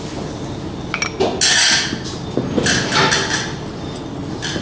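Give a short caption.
Small wire whisk scraping and clinking against a bowl as it stirs grape seed oil into melted dark chocolate, in uneven strokes.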